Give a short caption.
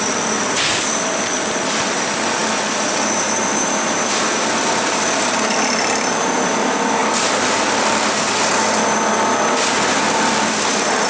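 Plasser track tamping machine running close up.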